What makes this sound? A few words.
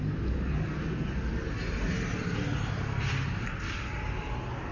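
road traffic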